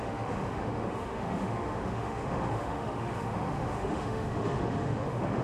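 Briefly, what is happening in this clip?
Cabin noise of a JR E233 series 2000 electric commuter train running at speed: a steady rumble of wheels on rails, getting slightly louder.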